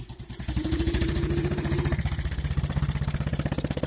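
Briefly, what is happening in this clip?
BSA M20's single-cylinder side-valve engine running with a rapid even beat.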